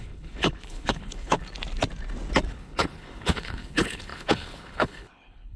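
Steel ice chisel striking and chipping into clear river ice to cut a new fishing hole, sharp strikes about two a second, stopping about five seconds in.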